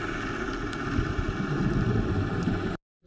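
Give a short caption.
Water noise picked up underwater on a scuba dive: continuous bubbling and gurgling over a low rumble.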